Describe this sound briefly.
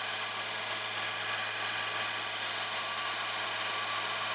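A 1x30 belt grinder running steadily with a coarse 60-grit Norton Blaze belt, grinding the steel bevel of a 1930s Stanley plane iron.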